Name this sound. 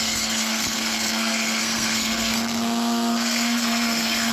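die grinder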